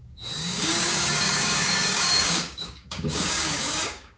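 Cordless drill spinning up and drilling small pilot holes for blind mounting brackets: a run of about two seconds, a brief pause, then a shorter burst that stops about a second before the end.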